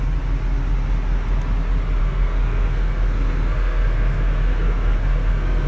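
A steady low rumble with a hiss over it, even throughout, after a moment of silence at the very start.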